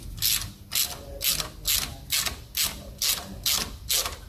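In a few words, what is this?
ratchet wrench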